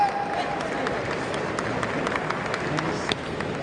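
Kendo competitor's long, steady kiai shout trailing off about a second in, over the background noise of an arena crowd.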